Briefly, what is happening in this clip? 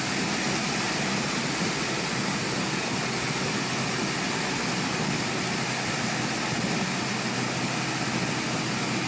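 Single-engine light aircraft's piston engine and propeller droning steadily, heard inside the cabin.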